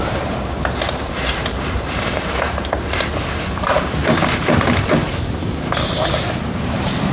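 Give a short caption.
Small, irregular metal clicks and knocks of a hand tool working a screw in the engine bay.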